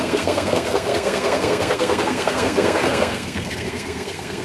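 Bathwater sloshing and splashing as a hand swishes it back and forth in a tub to whip up bubble bath foam. The splashing eases off a little past three seconds in.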